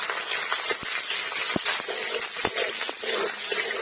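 Onion and panch phoron sizzling in hot oil in a large metal kadai, a steady hiss, while a metal spatula stirs them and knocks against the pan in a few sharp clinks.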